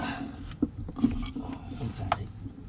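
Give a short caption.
Scattered clicks, knocks and scrapes of hand-tool work: a screwdriver loosening a hose clamp on the heater core hoses, and the rubber hoses being worked loose by hand.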